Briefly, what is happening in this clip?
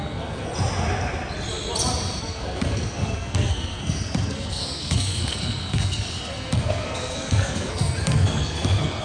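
Basketball game play on an indoor hardwood court: the ball bouncing repeatedly and short high squeaks of sneakers, echoing in a large gym.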